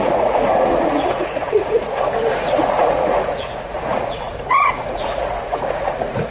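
Waterhole ambience of frogs calling steadily, with one short, clear bird call about four and a half seconds in.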